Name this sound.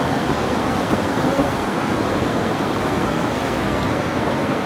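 flowing water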